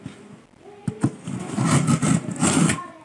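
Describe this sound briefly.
Utility knife cutting through packing tape on a cardboard shipping box, in a series of short scraping strokes.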